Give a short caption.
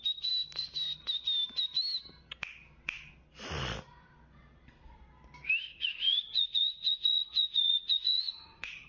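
Cockatiel whistling.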